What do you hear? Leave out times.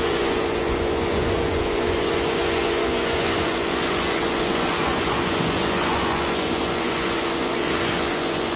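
Pressure washer spraying a steady jet of water over a car's hood to rinse off the wash soap. The loud hiss of the spray is laid over the steady hum of the washer's motor and pump.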